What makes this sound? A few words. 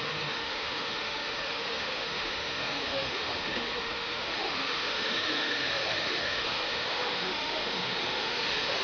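hair dryer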